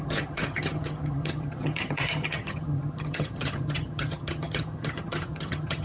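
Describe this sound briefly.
Tarot cards being shuffled by hand: a long run of quick, irregular clicks and snaps as the cards slap and riffle against each other.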